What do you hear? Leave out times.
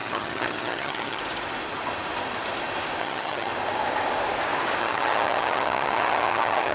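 Coal cars of a freight train rolling past, their steel wheels on the rails making a steady rumbling hiss that swells and fades, with occasional sharp clicks.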